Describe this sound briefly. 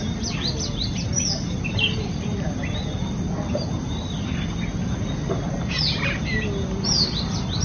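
Small birds chirping.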